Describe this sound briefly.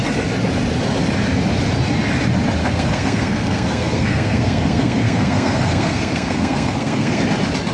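Double-stack intermodal freight train rolling past: a steady rumble and clickety-clack of wheels on rail joints.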